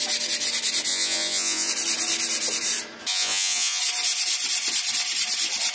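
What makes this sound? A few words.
sanding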